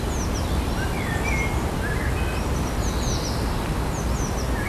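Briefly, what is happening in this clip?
Songbirds calling in a rural garden: a continual run of short, high, falling chirps, with lower chirped phrases breaking in several times, over a steady low background rumble.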